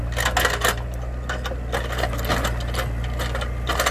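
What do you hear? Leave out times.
Mini excavator's engine running steadily under load, with a humming tone that comes and goes as the hydraulics work the boom and bucket. Scattered metallic clanks and knocks come from the bucket digging into soil and roots around an acacia tree stump.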